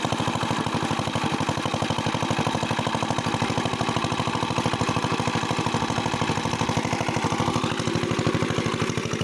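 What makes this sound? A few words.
diesel engine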